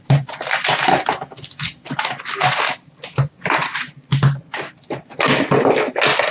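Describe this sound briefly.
A cardboard hobby box of trading cards being opened and its foil-wrapped packs pulled out and stacked: an irregular run of crinkles, rustles and light taps.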